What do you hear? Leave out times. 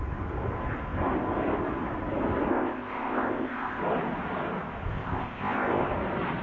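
Twin Pratt & Whitney Canada PW306 turbofans of a Cessna 680 Citation Sovereign business jet passing overhead.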